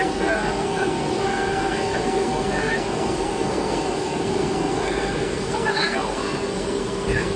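Steady hum and rush of workshop machinery in a large factory hall, with steady tones in it; the higher tone stops about five and a half seconds in. A voice speaks in short stretches over it.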